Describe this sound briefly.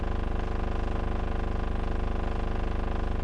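Steady buzzing hum and noise from an old film soundtrack, with sharp clicks at the splices.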